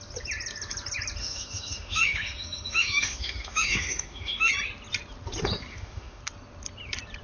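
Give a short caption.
Morning birdsong: many small birds chirping and calling over one another in quick, overlapping notes.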